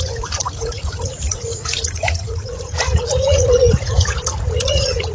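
Underwater ambience: many small crackling clicks and bubbling over a low rumble, with a faint steady hum that wavers in pitch a few times.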